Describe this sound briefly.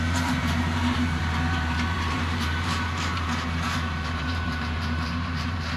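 Compact tractor engine running steadily under load while it pulls a box blade with its tines down through the soil. Scattered clicks and rattles sound over it, and the drone fades slowly as the tractor moves away.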